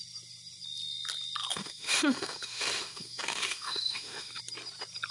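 Someone biting and chewing crunchy chips: a run of crisp crunches starting about a second in, with a short voiced hum partway through.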